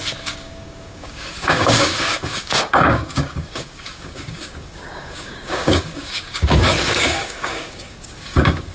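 Wooden planks of a door or wall knocked and rattled: about nine sharp knocks in short clusters of two or three, a few seconds apart.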